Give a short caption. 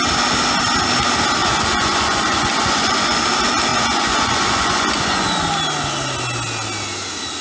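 Hoover Sensotronic S3128 vacuum cleaner motor running at full speed with a steady whine.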